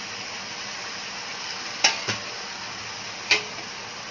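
Onion-tomato masala with freshly added raw chicken sizzling steadily in oil in a pressure cooker. A few sharp clinks of a spoon against the metal pot come about one and a half and three seconds in, and there is a louder burst of clatter near the end as stirring begins.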